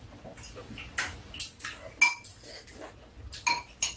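Metal spoons and chopsticks clinking against bowls as food is scooped up: about half a dozen sharp clinks, a few ringing briefly.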